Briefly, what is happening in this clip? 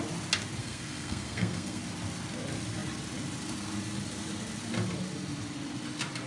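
Small drum coffee roaster running on its 1 HP electric motor with a steady hum, while the roasted beans tumble and are stirred.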